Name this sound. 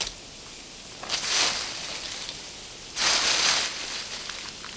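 leaves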